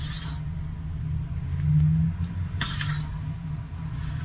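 A utensil scraping and clinking against a steel mixing bowl while stirring crumbly cottage cheese with sugar: two short strokes, one right at the start and one about three seconds in, over a steady low hum.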